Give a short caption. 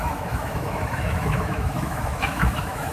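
Muddy flash floodwater laden with logs and debris rushing past in a steady low rumble.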